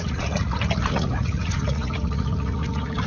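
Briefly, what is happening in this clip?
Seawater sloshing and lapping against the hull of a small boat, over a steady low rumble, with a few brief splashes or knocks.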